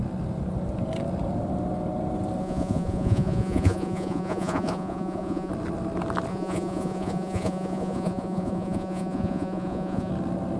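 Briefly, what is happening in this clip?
Cats crunching dry kibble, with small crisp clicks scattered throughout.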